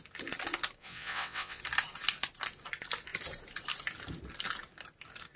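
Baking parchment paper crinkling in faint, irregular crackles as it is pulled away from the edges of a baked sponge sheet.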